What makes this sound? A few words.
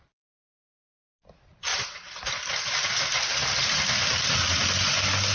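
toy motor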